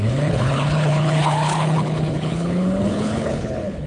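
Ford Focus ST's turbocharged five-cylinder engine accelerating hard away, its pitch climbing steeply at the start, then rising slowly and dropping back near the end.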